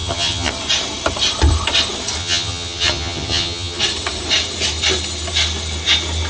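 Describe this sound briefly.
Model railway turntable turning with a small diesel locomotive on its bridge.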